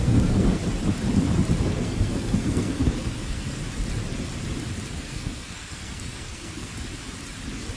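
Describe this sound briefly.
Steady rain with thunder.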